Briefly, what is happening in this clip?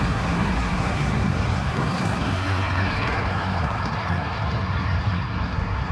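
Kubota tractor's diesel engine running steadily under load while driving a side-mounted boom flail mower, with a higher steady whine over the engine drone.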